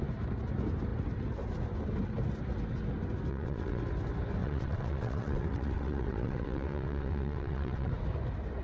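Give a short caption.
Yamaha SMAX scooter's single-cylinder engine running at cruising speed, buried under heavy wind rush on the microphone and road noise.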